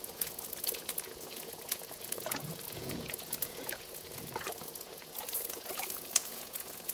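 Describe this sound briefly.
Liquid bubbling in a pot over a wood fire that crackles with frequent sharp pops.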